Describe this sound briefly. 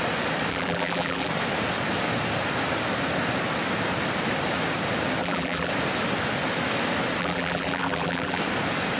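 Mountain creek tumbling over small rock cascades.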